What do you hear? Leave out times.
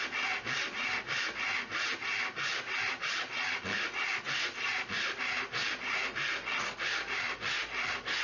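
Fine-toothed hand saw cutting a slot into a small wooden block.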